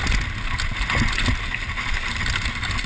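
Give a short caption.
Mountain bike riding downhill on a rough dirt trail: wind buffeting the camera's microphone in a steady low rumble, with the bike's frame and components rattling and knocking over bumps.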